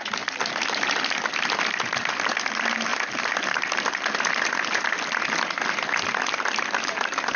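Crowd applauding: a dense round of hand-clapping that starts abruptly and stays steady until it drops away near the end.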